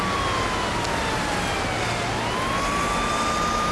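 A single high steady tone over a hiss. It slowly slides down in pitch, then sweeps quickly back up about two seconds in and holds.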